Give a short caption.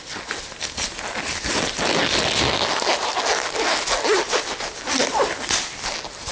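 Disposable gloves being pulled on, a crinkly rustle of thin glove material with scattered sharp clicks.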